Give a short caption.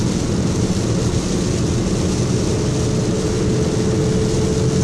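Interior noise of a vehicle driving on wet pavement in rain: a steady engine and drivetrain drone with a continuous hiss of tyres on the wet road.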